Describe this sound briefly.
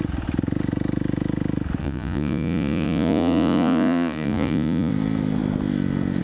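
A 250cc four-stroke motocross bike's single-cylinder engine running under way.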